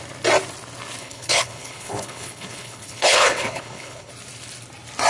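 Vegetable fried rice being stirred in a hot pan: four short scraping stirs, the loudest about two and a half seconds in, over a faint sizzle of frying.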